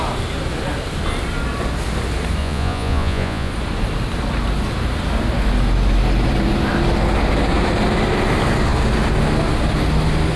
光復街, Qingshui Dist., Taichung City - Night Market
In the Night Market, Traffic sound, local dishes, Binaural recordings, Sony PCM D100+ Soundman OKM II
Qingshui District, Taichung City, Taiwan, 9 October 2017